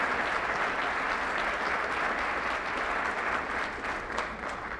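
A roomful of people applauding steadily, easing off a little near the end and then cutting off suddenly.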